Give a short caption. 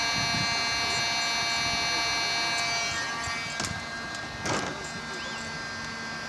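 Heat gun running with a steady buzzing whine from its fan while it melts a plastic filler rod.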